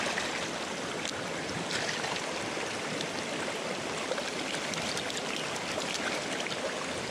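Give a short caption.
Mountain stream water rushing steadily over rocks.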